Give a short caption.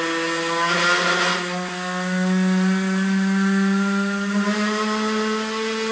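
Toilet cistern refilling: the fill valve hums with a steady tone that climbs slowly in pitch as the tank fills.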